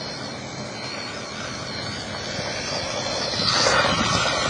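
Megatech Megapro 1/18-scale RC truck driving through loose sand, its motor and gears giving a thin wavering whine over a steady hiss that grows louder toward the end.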